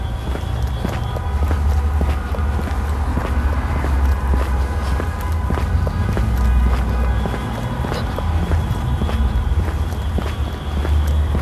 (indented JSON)
{
  "title": "st. gallen, turkish soccer fans celebrating",
  "description": "after soccer game, won 3:2 against czechoslovakia. turkish fans celebrating at about 11 p. m., cruising etc. recorded while walking in the street, june 15, 2008. - project: \"hasenbrot - a private sound diary\"",
  "latitude": "47.43",
  "longitude": "9.38",
  "altitude": "665",
  "timezone": "GMT+1"
}